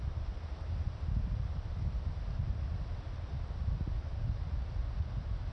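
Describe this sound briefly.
The fast-flowing Niagara River rushing past in a steady hiss of moving water, with wind gusting on the microphone in uneven low rumbles.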